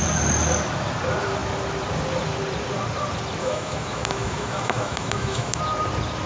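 An insect buzzing faintly on and off. A steady high whine stops about a second in, and five sharp clicks come between about four and six seconds in.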